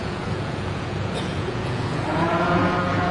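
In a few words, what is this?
cow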